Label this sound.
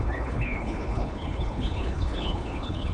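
bird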